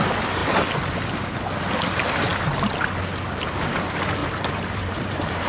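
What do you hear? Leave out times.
Lake water lapping and sloshing against a camera held at the waterline, with small splashes and clicks of water close to the microphone.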